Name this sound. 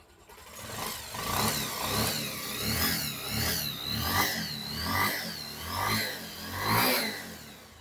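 motorcycle engine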